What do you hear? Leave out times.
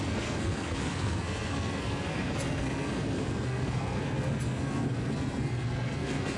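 Double-stack intermodal freight train rolling past close by: a loud, steady rumble and clatter of its well cars' wheels on the rails.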